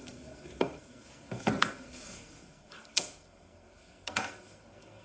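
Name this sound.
bar clamp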